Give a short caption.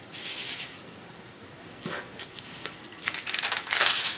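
Crackling and rustling of a paper-backed sheet of flattened barley straws being handled, lifted and flexed, with scattered small clicks and taps.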